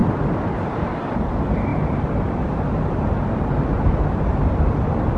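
Steady outdoor city background noise: a low, even rumble of distant traffic, with no distinct events.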